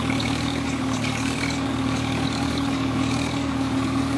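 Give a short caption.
Swaraj 855 FE tractor's diesel engine running steadily under load, driving a rotavator through its PTO as the blades till the soil.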